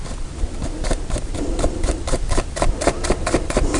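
A foam blending brush dabbed quickly and repeatedly onto an ink pad to load it with ink, a fast run of soft taps about five or six a second.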